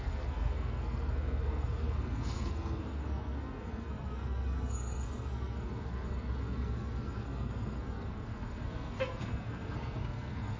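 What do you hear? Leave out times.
A heavy fire-rescue truck's diesel engine rumbling as it pulls away towing a boat trailer.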